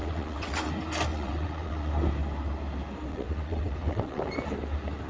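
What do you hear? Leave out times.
Diesel engine of heavy earthmoving machinery running steadily with a low rumble.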